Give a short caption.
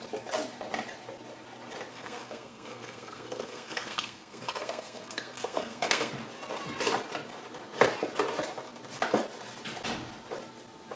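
Cardboard box parts and a clear plastic packaging tray being handled: irregular knocks, clicks, slides and crinkles.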